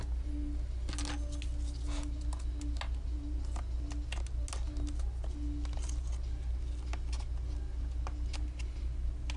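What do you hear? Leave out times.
Handling noise of a laptop's glass touch-screen panel being pried and flexed by gloved hands against its adhesive tape: scattered light clicks and taps.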